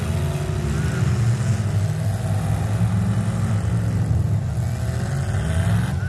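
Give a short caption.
Several demolition derby cars' engines running loud and continuously, their revs rising and falling over one another as the cars push and ram.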